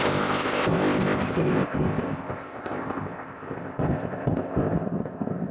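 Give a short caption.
Thunder from a nearby lightning strike.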